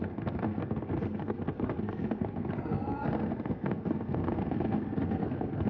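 Fireworks display: a dense, continuous crackle of many small pops from crackling shells, over a low rumble of bursts.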